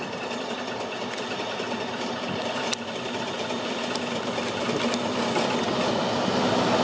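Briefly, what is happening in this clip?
DR class 118 diesel-hydraulic locomotive 118 552-9 running in with its train.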